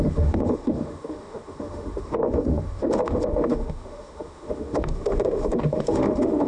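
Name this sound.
kayak water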